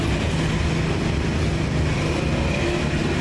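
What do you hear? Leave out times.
Steady low rumble of passing vehicle traffic.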